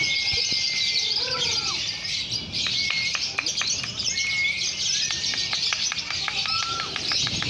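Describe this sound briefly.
Many young lovebirds chattering and trilling at once during a contest round: a dense, continuous high-pitched twittering with no break.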